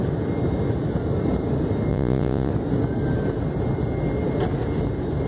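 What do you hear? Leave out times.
Airliner engines at takeoff power heard from inside the passenger cabin: a steady, dense rumble that holds through the takeoff roll and liftoff.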